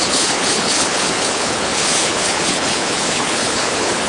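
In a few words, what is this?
paintbrush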